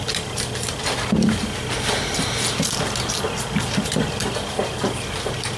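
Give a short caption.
Guinea pigs eating cucumber pieces: scattered small crunches and clicks at an irregular pace.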